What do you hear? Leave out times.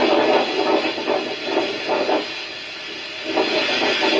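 Storm wind and heavy rain from hurricane footage, played back through computer speakers.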